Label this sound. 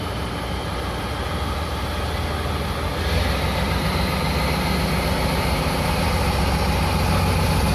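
diesel locomotive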